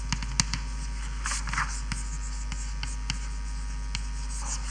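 Handwriting: a series of short taps and scratchy strokes of a writing implement, over a steady low hum.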